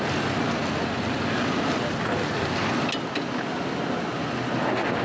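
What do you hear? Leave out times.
Suzuki Jimny 4WD engine running as the vehicle crawls slowly through a deep dirt rut, with a few sharp clicks and knocks along the way.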